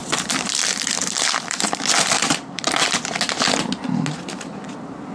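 A trading-card pack wrapper being torn open and crinkled by hand, a dense run of crackling for about four seconds that stops near the end.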